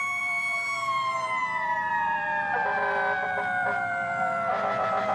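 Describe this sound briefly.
Several fire engine sirens sounding together as the trucks pass.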